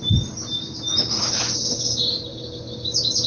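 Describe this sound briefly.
Small songbirds chirping on a nature video played through the TV's speakers: scattered high chirps.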